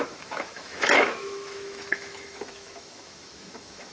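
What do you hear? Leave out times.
Hamster clambering about its plastic cage.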